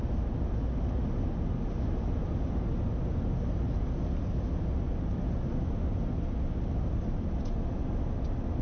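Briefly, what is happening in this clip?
Steady engine drone and road noise inside the cab of a Renault Trucks T-range truck cruising on an open road.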